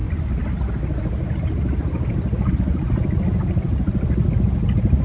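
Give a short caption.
Distant helicopter.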